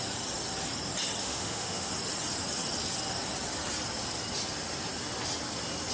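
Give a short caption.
Automatic paper bag making machine running at production speed: a steady, dense mechanical clatter with a high hiss over it and light clicks recurring throughout.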